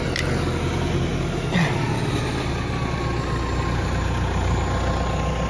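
Tractor engine idling steadily, with a light sharp click just under half a second in and another about one and a half seconds in.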